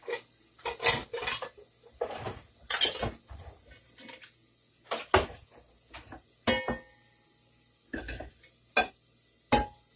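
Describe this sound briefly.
Kitchen clatter of pots, pans and utensils being handled: a string of sharp clanks and knocks, one ringing briefly like metal.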